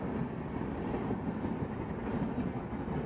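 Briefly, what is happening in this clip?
Express passenger train hauled by a WAP-5 electric locomotive running through a station without stopping.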